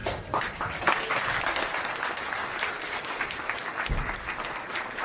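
Audience applauding, many hands clapping in a steady, dense patter that sets in abruptly. A single dull low thump comes a little past three and a half seconds in.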